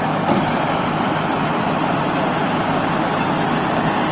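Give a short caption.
Heavy recovery truck's diesel engine running steadily at a constant speed, with a few faint clicks.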